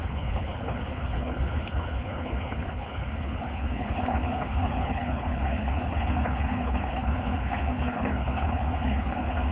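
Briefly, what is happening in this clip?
1874-patent Lidgerwood two-cylinder single-drum steam hoist running under steam, its engine and gearing turning over continuously while steam hisses from around the cylinders.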